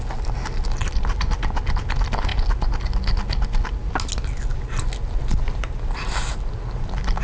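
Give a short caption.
Close-miked biting and chewing of crispy fried chicken wings, the skin crackling in many sharp little crunches.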